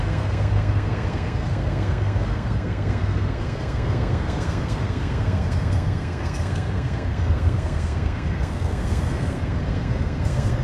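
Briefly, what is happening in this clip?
Double-stack intermodal freight cars rolling past close by: a steady, loud rumble of steel wheels on rail.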